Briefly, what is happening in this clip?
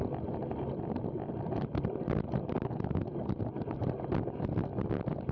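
Wind rushing over the microphone of a camera on a cyclocross bike ridden over a dirt and sand course, with steady tyre noise and frequent knocks and rattles as the bike bounces over rough ground.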